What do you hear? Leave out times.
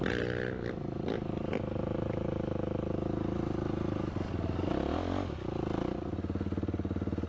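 ATV engine revving up and down repeatedly, with some clattering.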